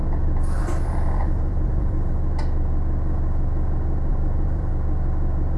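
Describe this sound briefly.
Bus heard from inside the passenger saloon: a steady low drone of the engine and drivetrain while under way.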